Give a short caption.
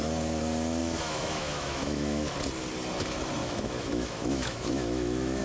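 Motorcycle engine running under way, its revs rising and falling again and again throughout.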